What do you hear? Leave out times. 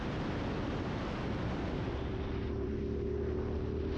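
Heavy wind rush over the microphone from a moving motorcycle.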